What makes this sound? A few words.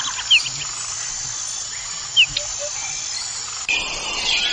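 insects and birds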